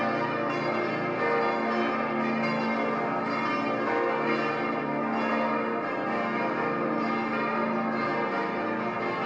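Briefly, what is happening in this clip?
The full peal of the Herrenberg Stiftskirche: twenty swinging church bells ringing together at the same time, in a dense, unbroken wash of overlapping strokes at a steady loudness.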